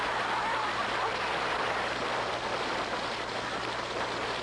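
Water pouring down in a steady, loud rush onto a person, as the show's water dump is set off by someone saying "water".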